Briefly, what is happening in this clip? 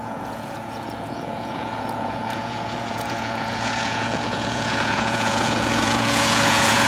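2000 XDC Bullet bass boat with a 300XS outboard running at full speed, about 96 mph, under a full tournament load, approaching from far off.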